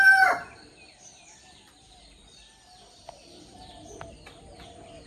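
A rooster's crow, a long held note, ends about half a second in. Then faint small-bird chirps follow, a run of quick falling notes that grows busier in the second half.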